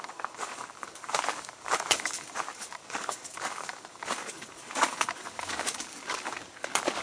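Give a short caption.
Footsteps and rustling of people walking over rough ground in the dark: a steady run of irregular crunches and clicks, with handling noise mixed in.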